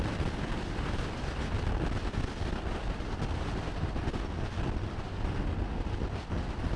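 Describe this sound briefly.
Steady wind rushing and buffeting over the microphone of a Honda Transalp motorcycle at riding speed, with the bike's engine and road noise blended in underneath.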